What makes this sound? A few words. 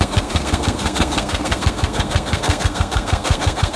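sieve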